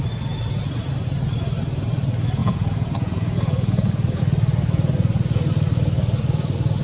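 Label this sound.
background noise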